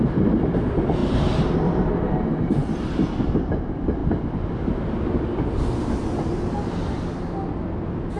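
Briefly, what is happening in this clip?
NJ Transit ALP-45DP locomotive sounding its chime horn.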